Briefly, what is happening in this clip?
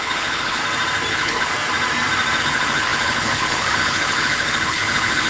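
Wanhao Duplicator 4 3D printer running a print.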